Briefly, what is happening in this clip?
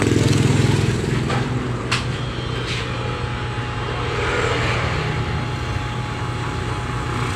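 Electric hair clippers buzzing steadily as they cut a boy's short hair.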